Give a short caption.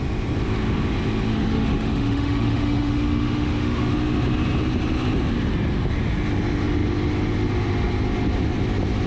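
Brixton motorcycle engine running under way, its note drifting slowly up and down with the throttle, over a steady rush of wind noise.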